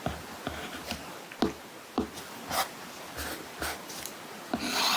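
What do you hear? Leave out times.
Apple Pencil tip tapping and scratching on an iPad fitted with a paper-like matte screen protector.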